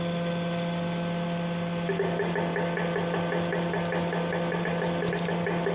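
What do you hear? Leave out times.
Vibration platform test machine running with a steady hum.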